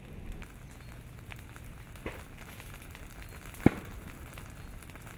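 Leaf litter and vegetation crackling and sizzling as they burn at the edge of an advancing pahoehoe lava flow, with many small pops. About two-thirds through comes one loud, sharp bang, a methane blast: gas from buried plant matter set off by the lava.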